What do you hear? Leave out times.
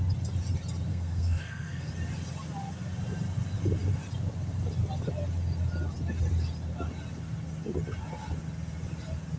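Engine and road noise inside a moving van's cabin, a steady low drone while driving.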